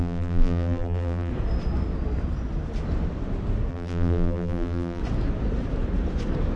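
City street traffic noise: a steady low rumble of vehicles going by on the road.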